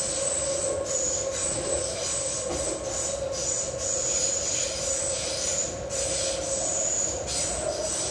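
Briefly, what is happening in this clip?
MTR Kwun Tong line C-Train running through a tunnel, heard from inside the car: steady rumbling running noise with a held mid-pitched tone.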